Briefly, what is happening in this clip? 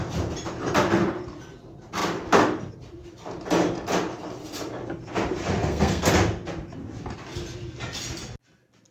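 Metal parts of a manual sewing machine being handled and fitted with hand tools: irregular clicks, knocks and scrapes of metal on metal.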